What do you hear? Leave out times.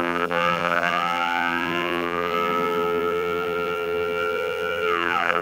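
Outdoor civil-defence warning siren sounding a Dutch air-raid alarm tone in a test, heard from inside a house.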